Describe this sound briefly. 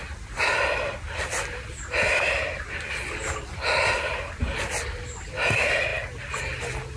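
A woman's hard exertion breathing while doing continuous forward-and-back lunges.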